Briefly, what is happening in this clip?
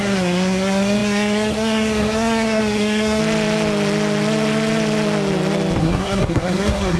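A DJI Phantom 2 quadcopter's four brushless motors and propellers humming loudly, heard from its own on-board camera.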